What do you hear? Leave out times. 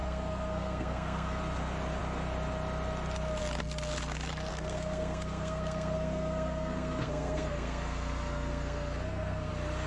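Timberwolf Alpha 6 hydraulic log splitter at work: its gas engine and hydraulic pump running steadily, the pitch sagging briefly now and then under load, while logs crack and splinter as the four-way wedge splits them.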